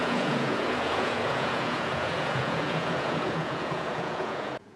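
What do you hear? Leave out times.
00 gauge model train running on the layout's track: a steady, dense rushing rumble of wheels and motor.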